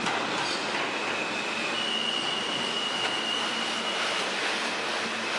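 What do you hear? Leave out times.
R160A subway train pulling into the station.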